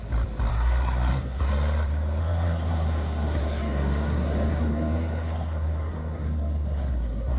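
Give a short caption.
Zetor tractors' diesel engines running hard as the tractors pull through deep mud, the engine note shifting several times as the throttle and load change.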